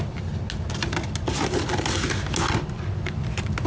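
Paper handling at a desk: a tracker card and ring-binder pages being shuffled and flipped, a run of light clicks and rustles with a louder flick about two and a half seconds in.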